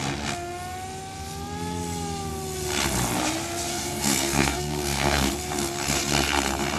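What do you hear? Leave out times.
Goblin 630 electric RC helicopter, driven by a Scorpion 4035-560kv motor, in flight: a loud, steady whine and drone from its motor and main rotor blades.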